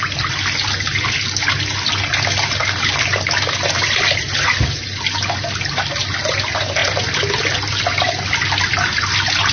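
Tap water running steadily over hands scrubbing raw potatoes and splashing into a plastic bowl of water in a sink.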